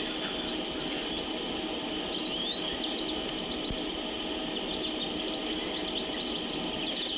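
Wild birds singing and calling over a steady high-pitched background drone, with quick rising notes about two seconds in and a run of rapid short notes near the end.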